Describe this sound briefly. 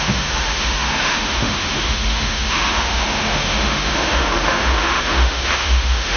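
High-pressure washer jet spraying water onto a car's body panels and wheels, a steady loud hiss, with a low steady hum underneath.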